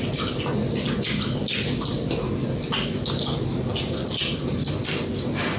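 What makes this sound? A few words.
chewing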